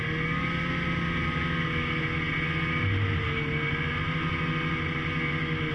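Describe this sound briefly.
Ski-Doo Summit 850 E-TEC two-stroke snowmobile running at a steady speed, its engine note wavering a little.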